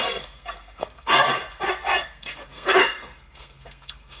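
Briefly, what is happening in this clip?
Dog licking out a stainless steel food bowl, the bowl clanking and scraping on the tile floor in irregular clusters of sharp metallic knocks.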